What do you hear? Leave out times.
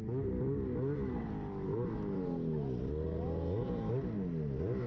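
Ski-Doo Summit snowmobile's turbocharged two-stroke Rotax 850 E-TEC Turbo R engine, revved hard and let off again and again as the sled runs through snow. It is heard first from beside the track.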